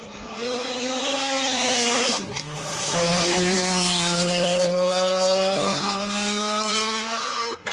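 Race car accelerating hard up the hill past the roadside. The engine note climbs, dips at an upshift about two seconds in, then pulls strongly again. It is loudest as the car passes about three and a half seconds in and is cut off abruptly near the end.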